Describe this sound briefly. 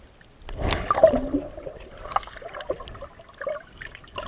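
Muffled water sloshing and gurgling around a camera carried just under the sea surface.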